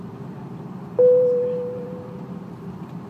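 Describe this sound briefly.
Steady cabin noise of an Airbus A330-300 taxiing, heard from a seat over the wing.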